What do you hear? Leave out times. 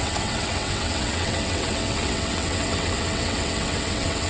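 Small metal lathe spinning up and running steadily with a low motor hum, a pool cue section turning in its four-jaw chuck.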